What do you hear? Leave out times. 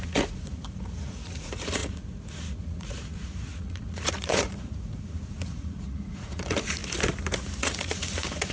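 Plastic VHS clamshell case and cassette being handled: an irregular string of clicks and knocks as the case is opened and moved and the tape is lifted out.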